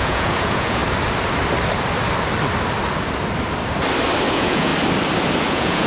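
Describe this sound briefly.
Whitewater rapids rushing over rocks: a loud, steady noise of moving water that shifts abruptly in tone several times.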